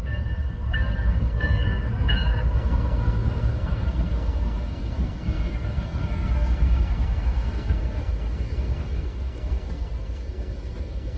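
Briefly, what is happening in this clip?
Norfolk Southern diesel freight train passing.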